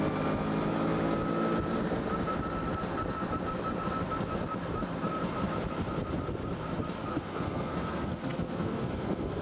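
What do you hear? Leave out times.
Motor scooter engine running on the move.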